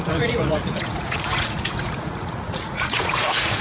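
A splash of pool water as a swimmer lunges through it, building up near the end.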